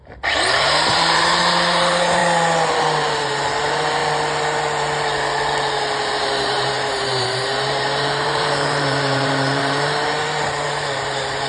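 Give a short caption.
Angle grinder with a wire cup brush scrubbing a steel narrowboat hull, stripping old blacking and corrosion back towards bare metal.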